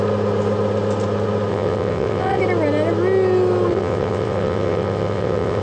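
A steady low hum made of several even tones, with a short voice sound sliding down and back up in pitch about two and a half seconds in.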